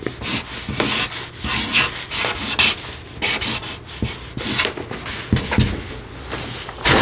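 Marker tip scratching and rubbing across paper in short, uneven strokes as letters are written, with a louder hiss lasting just under a second near the end.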